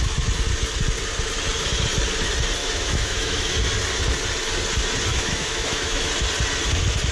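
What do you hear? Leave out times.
iRobot Roomba 675 robot vacuum running as it drives across a tile floor: a steady motor whir and hiss with a faint hum, over an uneven low rumble.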